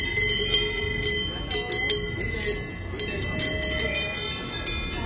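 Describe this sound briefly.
Cowbells on grazing cows clanking and ringing.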